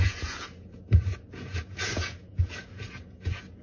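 Spatula stirring dry flour mixture in a plastic mixing bowl: irregular soft scraping sweeps with short knocks against the bowl.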